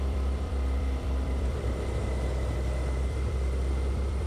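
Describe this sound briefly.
BMW K1100LT's inline-four engine under way.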